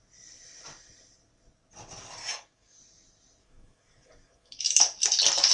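Water poured from a glass jug into a saucepan, starting about four and a half seconds in and getting louder toward the end, after a few faint handling knocks.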